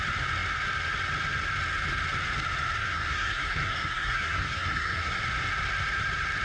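Electric RC buggy's motor and gear train whining steadily at a constant speed, with the rumble of its tyres rolling on asphalt underneath, heard from a camera mounted on the car itself.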